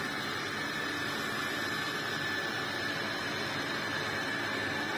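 ILIFE T20s robot vacuum cleaning: a steady fan noise with a steady high whine.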